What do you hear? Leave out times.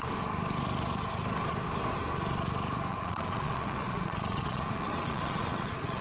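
Domestic cat purring steadily, the low purr swelling and easing with each breath. A few short sharp clicks sound over it.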